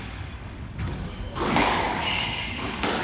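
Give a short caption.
Squash rally.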